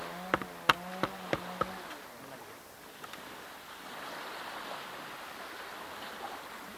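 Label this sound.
traction board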